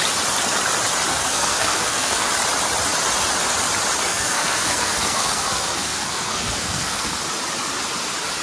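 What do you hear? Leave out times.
Small waterfall and rocky creek rushing steadily.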